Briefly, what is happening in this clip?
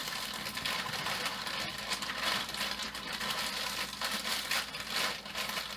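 A plastic bag of frozen broccoli florets crinkling as it is squeezed and shaken, with the hard frozen florets clattering as they drop into a slow cooker's crock in many small clicks.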